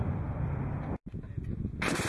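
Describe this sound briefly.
ZU-23-2 twin-barrelled 23 mm anti-aircraft autocannon firing long, continuous fully automatic bursts.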